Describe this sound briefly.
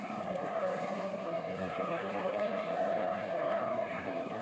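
Several racing motorboat engines running at speed together: a steady, high-pitched drone of overlapping engine notes that waver slightly.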